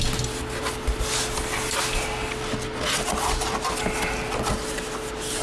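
A flat cardboard box being handled and opened by hand: scattered knocks, scrapes and rubbing of cardboard, the sharpest knock at the very start. A faint steady hum runs underneath.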